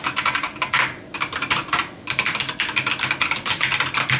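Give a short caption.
Fast typing on a Razer BlackWidow Chroma V2 keyboard with Razer Yellow linear switches, the keys bottoming out in a quick run of clacks with no switch click, broken by a few brief pauses.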